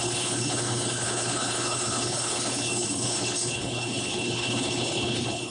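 SawStop Professional Cabinet Saw running steadily with its blade tilted to 45 degrees while a walnut box side is fed past it for a miter cut, a slight rise about three and a half seconds in; the sound fades away near the end.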